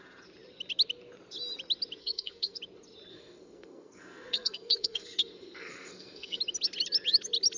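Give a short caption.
Small songbirds singing.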